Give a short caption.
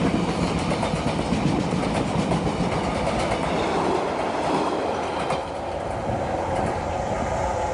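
Passenger train running past close by on the adjacent track: a steady rumble.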